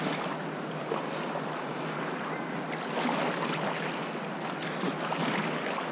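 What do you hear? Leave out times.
Fast, high-water river current rushing and churning around a kayak, with a few short, sharper splashes.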